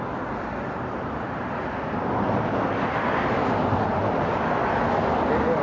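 Steady outdoor background roar like nearby street traffic, with a brief faint voice near the end.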